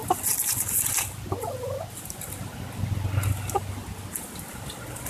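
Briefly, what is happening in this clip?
Easter Egger hens pecking and scratching in dry fallen leaves.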